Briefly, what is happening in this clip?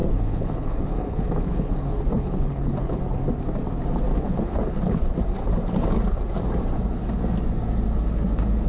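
2016 Jeep Wrangler Unlimited Rubicon crawling slowly down a loose rocky trail: its 3.6-litre V6 runs low under a steady rumble, with the tires crunching over rock and frequent small knocks and rattles.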